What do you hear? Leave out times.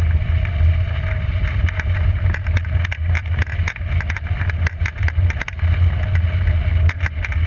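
Airflow buffeting the microphone of a camera mounted on a hang glider in flight, a loud steady low rumble of wind noise, with a faint whistle that slowly wavers in pitch.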